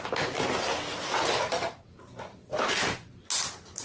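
A cardboard retail box being opened by hand, its packaging rustling and scraping for the first couple of seconds. Then come a few short scrapes and knocks as a plastic tray is pulled out, the sharpest about three and a half seconds in.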